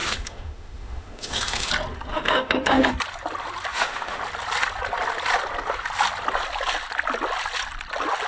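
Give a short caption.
Water splashing and sloshing in a vessel as cut pieces of sailfish are washed by hand, with irregular splashes and trickles.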